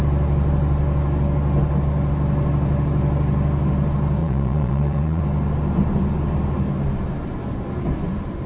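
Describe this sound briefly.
Steady drone of a KiHa 261 series diesel railcar's engine and running gear, heard inside the passenger cabin as the train runs at reduced speed.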